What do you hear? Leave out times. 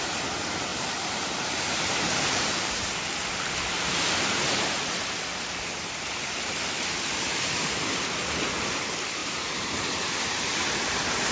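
Small bay waves breaking and washing up on a sandy beach.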